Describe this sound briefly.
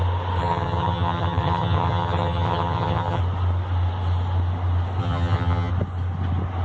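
Steady low drone of a diesel engine running, over a continuous broad rumble.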